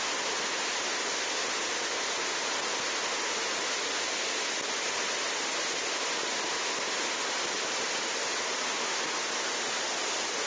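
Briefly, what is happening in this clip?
Steady rush of wind over a camera mounted outside a Zenith STOL CH750 in flight, mixed with the plane's engine and propeller running at a constant setting.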